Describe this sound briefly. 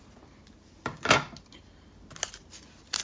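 Hard plastic graded-card slabs clicking and scraping against each other as they are handled, with rustling from a soft plastic sleeve. The sounds come in short irregular bursts.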